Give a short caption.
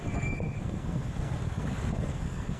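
Wind rumbling on the microphone over steady street traffic and vehicle engine noise.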